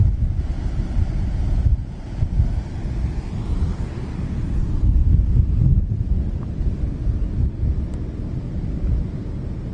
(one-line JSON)
{"title": "Dürnstein, Österreich - Leaving the Quay", "date": "2013-05-03 10:40:00", "description": "Dürnstein, the ship's about to leave the quay & resume its course on the Danube", "latitude": "48.40", "longitude": "15.52", "altitude": "194", "timezone": "Europe/Vienna"}